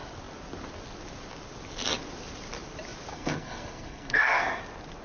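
A man drinking from a glass bottle: a few faint swallowing and moving sounds, then a louder breath out about four seconds in.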